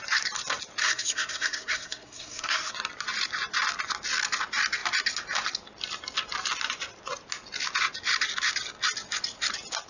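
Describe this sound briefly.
Scissors cutting through a sheet of paper: a fast run of crisp snips, one stroke after another, broken by short pauses.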